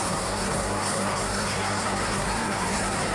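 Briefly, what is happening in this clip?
Mahindra Arjun Novo 605 DI tractor's four-cylinder diesel engine running steadily under load as it pulls a plough through the soil.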